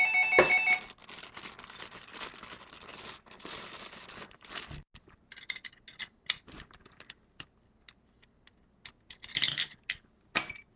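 Hands handling a car audio power capacitor with a clear plastic top: rustling, scrapes and short clicks and taps as it is turned over and its top terminal nut is worked. It opens with a loud, brief ringing tone lasting about a second.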